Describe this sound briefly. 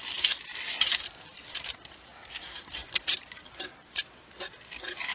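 Knife blade scraping and shaving bark off a branch in quick, irregular strokes.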